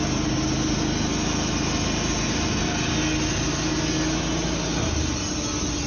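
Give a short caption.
Portable bandsaw sawmill running slowly through an English walnut log: a steady engine note with the hiss of the band blade cutting.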